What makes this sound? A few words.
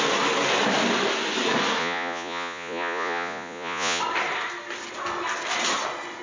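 handling noise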